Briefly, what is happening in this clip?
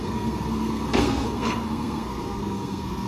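Front-loader garbage truck (Autocar WXLL with a Hercules body) running while its hydraulic forks lift a recycling dumpster up over the cab.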